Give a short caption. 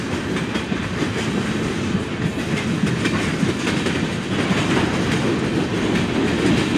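Freight cars of a mixed manifest train rolling past.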